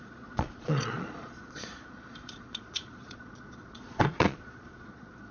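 Light metal clicks and clinks as a vintage Sachs Huret DuoPar rear derailleur is worked apart at its pivot bolt with a small socket: scattered ticks and a short scrape, with two sharper clicks in quick succession about four seconds in.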